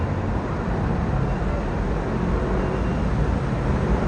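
Jet rumble from a British Airways Boeing 777-200ER's twin Rolls-Royce Trent 800-series engines passing at height, a steady low roar slowly growing louder, with wind on the microphone.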